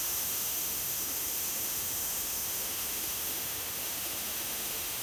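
Compressed air rushing out of the partly opened outlet of a Vanair 185 underdeck rotary screw compressor: a steady, loud hiss, which shows the compressor is pumping and building pressure.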